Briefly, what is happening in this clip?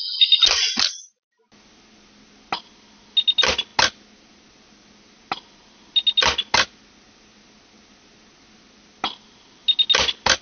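Orion pulse-arc dental micro welder firing weld pulses on a partial-denture clasp.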